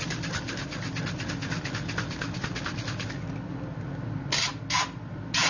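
An aerosol can of Citristrip paint stripper being shaken, a rapid, even rattle of about ten clicks a second lasting three and a half seconds. After a brief pause come three short hisses as the stripper is sprayed.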